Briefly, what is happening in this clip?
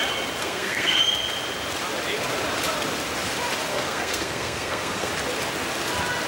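People at the pool shouting encouragement to the swimmers.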